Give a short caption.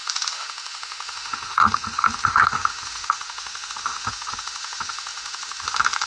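Airsoft guns firing: a rapid chatter of clicks.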